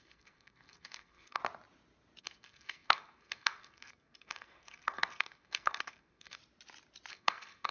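Irregular crackling and clicking from hands handling a small plastic plant pot topped with pebbles during repotting, several sharp clicks a second with short pauses.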